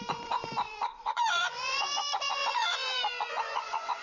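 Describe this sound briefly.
Chicken clucking in rapid short notes.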